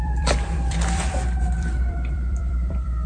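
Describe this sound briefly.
An emergency vehicle siren, one long wail whose pitch glides slowly downward, with a few faint paper crinkles.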